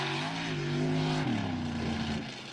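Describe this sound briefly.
Lifted mud-bog trucks' engines revving hard, the pitch climbing and dropping with the throttle several times.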